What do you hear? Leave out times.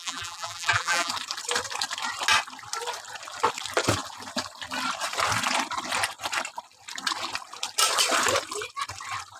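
Chicken and bottle gourd curry bubbling in a metal kadai: a faint, crackling simmer with many small pops, and now and then a spatula scraping the pan as the curry is stirred.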